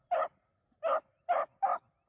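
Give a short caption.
Beagle pups giving tongue on a rabbit's scent.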